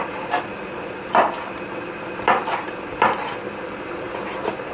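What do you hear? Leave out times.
Kitchen knife chopping sweet bell pepper strips on a wooden cutting board.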